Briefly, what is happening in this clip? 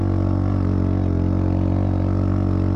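Linhai 400S Dragonfly ATV's single-cylinder engine running under way through a cheap replica Akrapovic aftermarket exhaust. Its note rises and falls as the throttle is opened and eased.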